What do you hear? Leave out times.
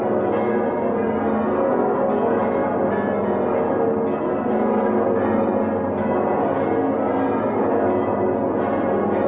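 Full peal of the Domtoren's great swinging church bells, all bells hand-rung together, heard from inside the bell chamber. Many overlapping strikes over a continuous ringing, steady in loudness throughout.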